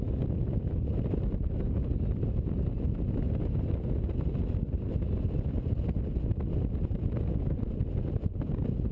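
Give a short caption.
Touring motorcycle cruising at highway speed: a loud, steady low rumble of wind buffeting the microphone mixed with engine and tyre noise.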